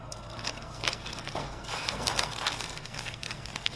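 Paper wrapping crinkling and rustling as a rolled lahmacun is wrapped in it, with the crisp flatbread crackling under the hands; a steady low hum runs underneath.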